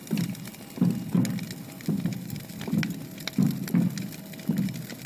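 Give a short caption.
A large wood fire crackling steadily, with many sharp pops, as the timber frame of a replica longship burns.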